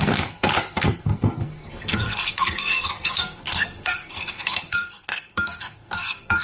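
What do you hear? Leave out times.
Metal spoon stirring a thin stir-fry sauce in a ceramic bowl, with quick irregular clinks and scrapes against the bowl's sides and bottom; many clinks leave the bowl ringing briefly.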